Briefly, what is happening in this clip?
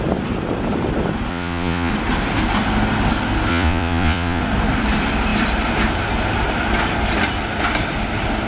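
ChME3 diesel shunting locomotive running as it hauls a passenger train past, its engine's steady hum under the rolling noise and clickety-clack of the coaches' wheels on the rails.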